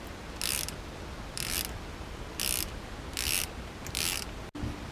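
Hand socket ratchet clicking in five short strokes, about one a second, as bolts are run down into the water pump housing of an outboard's lower unit.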